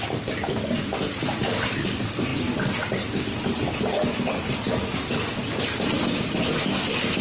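Vichy carbonated mineral water poured from a bottle into a urinal bowl: a continuous stream of water splashing onto the porcelain.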